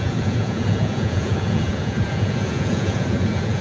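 Large Sany hydraulic excavator's diesel engine running steadily and loudly under load as the machine works its boom and bucket, the sound weighted low.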